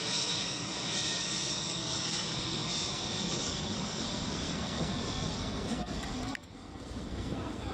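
Large multi-engine airplane flying low overhead. Its engines make a loud, steady noise with a high whine, which cuts off abruptly about six and a half seconds in to quieter outdoor sound.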